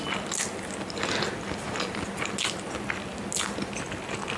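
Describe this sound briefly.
Close-miked chewing of masala-fried hard-boiled eggs, with frequent sharp wet mouth clicks and smacks, over a faint steady hum.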